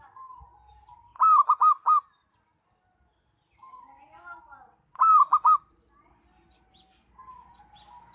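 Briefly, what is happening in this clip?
Zebra dove (perkutut) singing.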